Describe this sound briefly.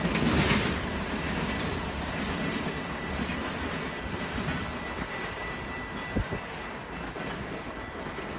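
Canadian Pacific freight train of covered grain hopper cars passing close.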